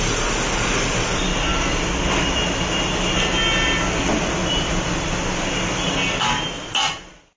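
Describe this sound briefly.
Gulab jamun deep-frying in hot oil on a low flame.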